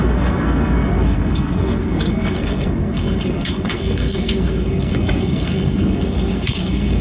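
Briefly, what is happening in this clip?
Close-up eating sounds: wet chewing and crackly crunching of fried spring rolls (lumpiang Shanghai), over a steady low hum.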